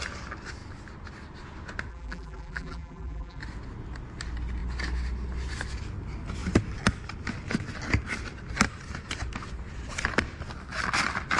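Paper leaflet and cardboard watch-box packaging being handled: rustling and scraping with a run of sharp clicks and taps that grow busier in the second half, and a brief rustle near the end.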